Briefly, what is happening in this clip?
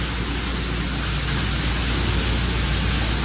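Washworld Razor Double Barrel touchless car wash spraying water and foam over a car: a steady hiss of spray that builds gradually.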